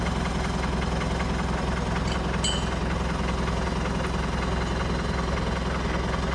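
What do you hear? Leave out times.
Off-road 4x4's engine idling steadily, with a few short sharp clicks and knocks on top.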